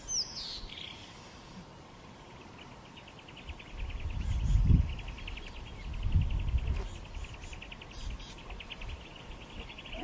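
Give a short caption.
Outdoor ambience of wild birds chirping.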